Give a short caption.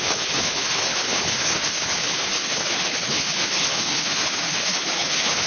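Corn mill processing machinery running: a steady, loud mechanical din with a strong hiss and a faint even hum beneath it, unchanging throughout.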